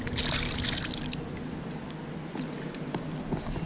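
Hooked speckled trout splashing at the water's surface as it is drawn alongside the boat, a quick run of crackling splashes in the first second or so. A single louder knock comes near the end as the fish is lifted.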